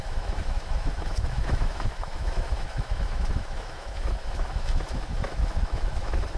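Dual-sport motorcycle riding down a dirt track: a steady low engine rumble mixed with uneven wind noise on the microphone.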